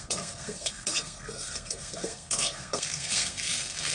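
Metal spatula scraping and stirring dry red chillies in a dry metal wok as they roast, in a run of irregular scrapes and clinks.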